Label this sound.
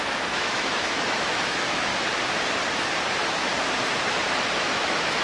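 rushing water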